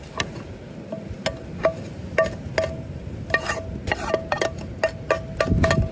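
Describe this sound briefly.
A spatula tapping and scraping on a ceramic-coated frying pan.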